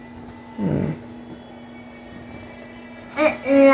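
A mostly quiet room with a faint steady hum, broken by a short falling vocal sound about a second in and a brief voice near the end.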